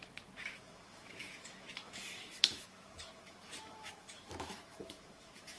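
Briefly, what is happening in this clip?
A square of origami paper being folded and creased by hand on a tabletop.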